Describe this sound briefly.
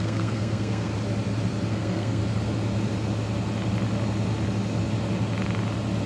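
Handheld massage gun running steadily against a dog's furry back: an even low electric buzz with a few overtones that holds one speed throughout.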